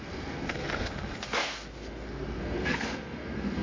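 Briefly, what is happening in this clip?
Manual work on concrete driveway kerbstones.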